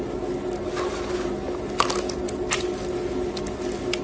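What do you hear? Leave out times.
Wet gym chalk paste squished and squeezed between bare hands in a bowl of water, with scattered wet clicks and splats.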